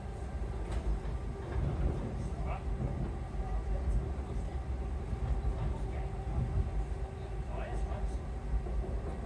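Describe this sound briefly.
Interior running noise of a Class 508 electric multiple unit under way: a continuous rumble of wheels on rail with a steady hum, broken by scattered sharp clicks from the track.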